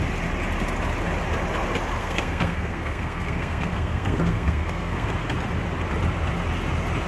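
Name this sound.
miniature train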